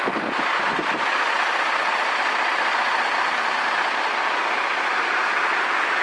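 Steady road traffic noise, with a truck running on the road.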